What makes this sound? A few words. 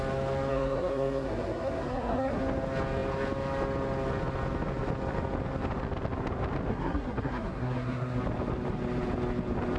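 aircraft engine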